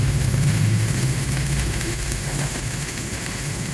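Ragi adai (finger millet flatbread with drumstick leaves) frying in oil in a non-stick pan on a medium flame: a steady sizzle with fine crackles.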